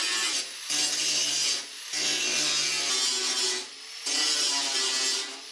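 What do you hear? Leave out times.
MIG welder crackling as it welds steel strips into a sheet-metal fender.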